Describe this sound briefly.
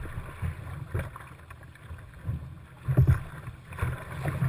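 Whitewater rushing and splashing around a kayak, close to the water, with irregular splashes and slaps from the waves and paddle strokes.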